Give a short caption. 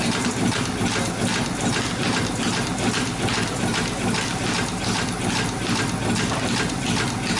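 YFM-003 automatic zipper-slider cap and spring assembly machine running in its automatic cycle: the vibratory bowl feeder buzzes and rattles the caps steadily while the spring-cutting and punching heads tick over in rapid, regular clicks.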